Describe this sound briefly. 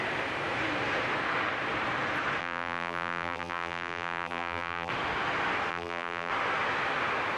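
Jet airliner engine noise on an airport taxiway: a steady, even rush with no change in level.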